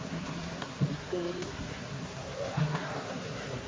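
Indistinct murmur of people's voices along a busy outdoor path, with one drawn-out call that rises and falls in pitch about two and a half seconds in.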